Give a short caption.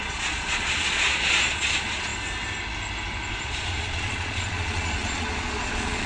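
A train of railway track-maintenance machines rolling past on the rails.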